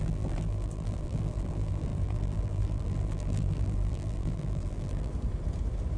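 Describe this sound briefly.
Car driving along a snow-covered road: a steady low rumble of engine and tyres.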